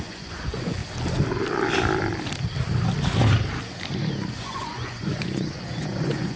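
Lions growling in repeated low bouts while feeding on a kill, squabbling over the carcass.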